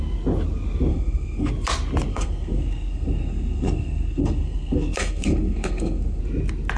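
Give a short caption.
Felt-tip marker dabbing and scraping on an inflated latex balloon while fingers grip and shift it: a string of soft ticks with a few sharper clicks, over a faint steady hum.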